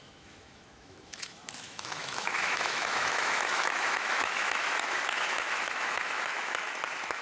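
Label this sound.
applause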